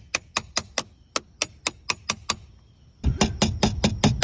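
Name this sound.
hammer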